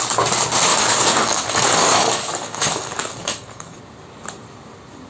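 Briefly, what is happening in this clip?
Clear plastic clothing packaging crinkling and crackling as a folded garment is unwrapped and pulled out by hand.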